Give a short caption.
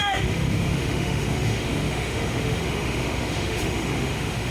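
Rooster crowing a few times.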